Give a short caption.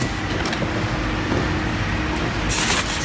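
Polystyrene foam packing pieces and a cardboard box being handled as a car stereo head unit is unpacked: low rustling with a few short, sharp scraping rustles as the foam is pulled free. A faint steady hum sits underneath.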